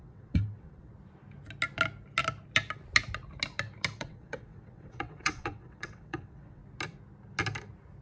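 A glass set down on a cloth-covered table with a thump, then a metal spoon stirring a drink in a tall glass, clinking against the glass about three times a second, some clinks ringing.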